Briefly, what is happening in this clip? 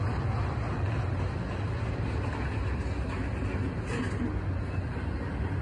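Steady rumble of a double-stack container freight train passing, mixed with a Cat excavator's diesel engine running nearby.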